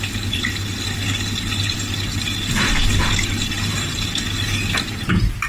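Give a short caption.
Miele Softronic W3523 washing machine with water trickling and dripping over a steady low hum.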